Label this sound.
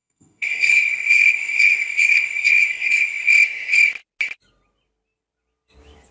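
sound effect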